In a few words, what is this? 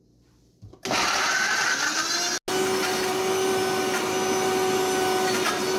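blender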